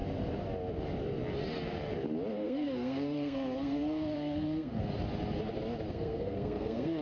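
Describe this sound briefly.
1989 Honda CR250R's single-cylinder two-stroke engine racing on a motocross track, revving up and falling back again and again as the rider works the throttle, heard from the rider's helmet.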